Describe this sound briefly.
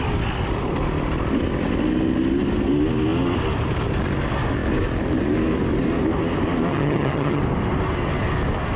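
Husqvarna TE300i two-stroke enduro motorcycle being ridden on a dirt trail. The engine revs rise and fall repeatedly with the throttle, over a steady rush of wind and ride noise.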